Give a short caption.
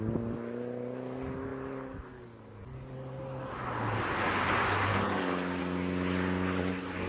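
MG3 hatchback with a stainless cat-back exhaust accelerating away, the engine note climbing and dropping repeatedly as the revs rise and fall. Later it settles to a steadier drone.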